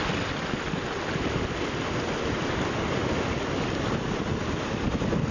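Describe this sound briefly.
Ocean surf washing in over a shallow rocky shoreline, a continuous rush of breaking and draining waves, with wind buffeting the microphone.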